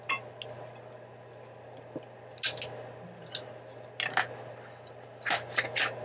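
Thin plastic water bottle being handled: scattered crackles of the plastic and clicks of the screw cap, a few at a time, with the loudest cluster about five and a half seconds in.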